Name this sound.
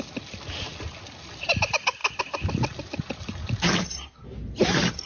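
dog splashing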